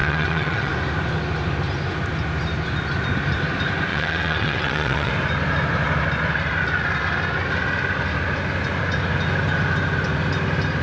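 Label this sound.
diesel locomotive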